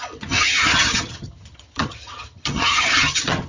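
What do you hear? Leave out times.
Record No. 5 cast-iron bench plane planing along the edge of a board in a vise.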